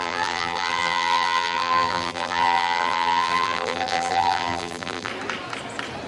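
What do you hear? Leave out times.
Crowd in a sports hall cheering, with several high-pitched voices shouting long, drawn-out calls over the background noise.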